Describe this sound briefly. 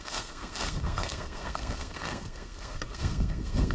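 Footsteps through grass.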